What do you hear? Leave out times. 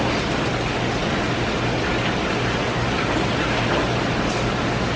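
Steady rush of water spilling from the pool's raised-wall water feature into the pool, over a low steady hum.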